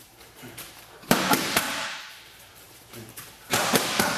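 Boxing gloves smacking focus mitts in two quick punch combinations. The first comes about a second in and the second near the end, each a run of sharp pops followed by a fading hiss.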